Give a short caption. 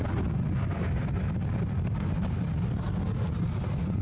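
Wind buffeting the microphone: a steady low rumble with no clear pitch.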